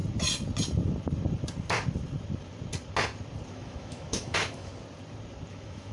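Chef's knife chopping cooked chicken on a cutting board: about eight sharp knocks of the blade striking the board at an irregular pace, stopping about five seconds in. A low steady hum runs underneath.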